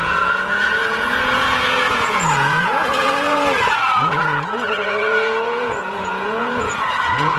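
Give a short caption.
Turbocharged BMW 335i inline-six revving up and down through a donut, with its tires squealing. The engine note dips and recovers several times as the very grippy tires fight the spin.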